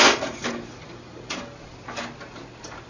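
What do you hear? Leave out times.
Desktop PC case's side panel being fitted back onto the chassis: a series of knocks and clacks.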